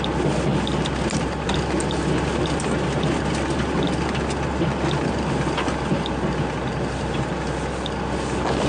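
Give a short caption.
Snow-plow truck running, heard from inside the cab while plowing.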